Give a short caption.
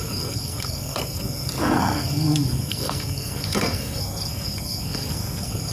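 Crickets trilling steadily in a continuous chorus. Scattered sharp clicks and clinks of plates and spoons sound now and then, with a brief murmured word or two.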